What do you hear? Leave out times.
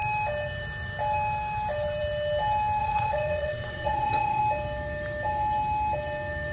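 Dense city street traffic, mostly motorcycles and cars running, a loud steady rumble.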